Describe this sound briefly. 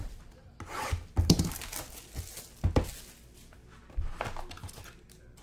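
Topps Five Star trading-card box being unwrapped and opened by hand: packaging rubbing, tearing and crinkling in irregular short bursts.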